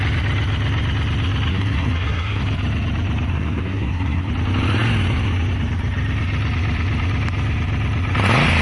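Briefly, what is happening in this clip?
Yamaha TDM 900's parallel-twin engine starting through a GPR Furore Nero aftermarket exhaust and settling into a steady idle.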